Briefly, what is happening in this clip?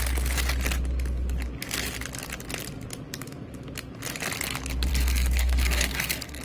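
Plastic packaging crinkling and rustling as a foam sheet and clear plastic bags of cables are handled, with scattered clicks and knocks.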